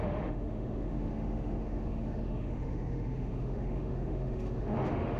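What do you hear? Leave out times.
MAN LE280B 4x4 truck's diesel engine running steadily while driving.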